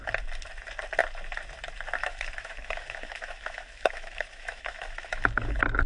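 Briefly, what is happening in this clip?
Water sloshing and bubbling, heard underwater.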